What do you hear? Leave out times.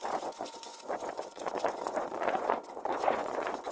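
A double layer of aluminium foil crinkling and rustling unevenly as it is folded and pressed tightly around a joint of meat.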